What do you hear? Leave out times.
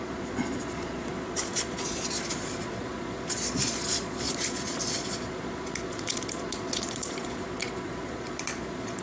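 Tiny solder balls being swept across a BGA reball stencil by a fingertip, ticking and skittering in irregular bursts, with loose balls spilling and pattering into the bowl below.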